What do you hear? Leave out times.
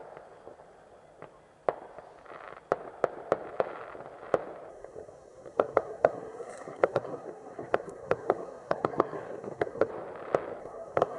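Fireworks display: a rapid, irregular stream of sharp pops and bangs from bursting shells over a continuous crackle.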